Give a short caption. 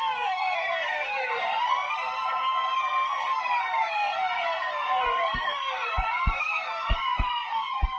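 Several emergency vehicle sirens wailing over one another, their pitches rising and falling.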